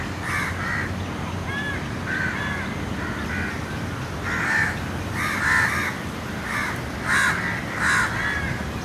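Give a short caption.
Ashy prinia calling: a long series of short, harsh repeated notes in bouts.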